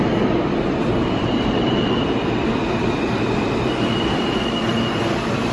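R160 subway train pulling into an underground station: a steady, loud rumble of wheels on rail. A faint high squeal comes in twice, and a low hum grows near the end as the cars run past.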